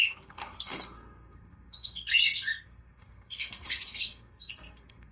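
Lutino rosy-faced lovebird calling in its cage: a few short chirps at the start, a sharp click about a second in, then a quick cluster of high chirps and a harsher, rasping call.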